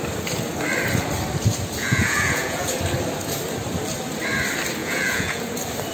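Crows cawing, about four caws, with a longer one about two seconds in and two close together near the end, over a low background rumble.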